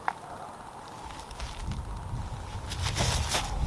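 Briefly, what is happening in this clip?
Wind buffeting a microphone's furry windscreen.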